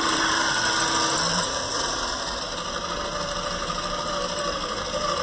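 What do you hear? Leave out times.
Traxxas TRX-4 scale crawler's electric motor and geared drivetrain whining as it crawls over rocks.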